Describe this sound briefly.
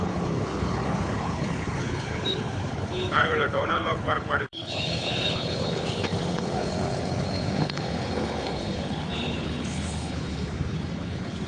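Steady city traffic noise heard from a moving bicycle: passing cars and autorickshaws.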